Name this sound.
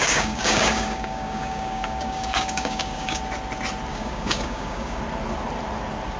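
packaging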